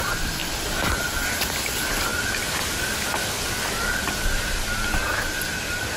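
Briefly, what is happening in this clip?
Footsteps on a dirt trail with twigs, an irregular scatter of soft steps and snaps, over a faint thin wavering high tone that holds throughout.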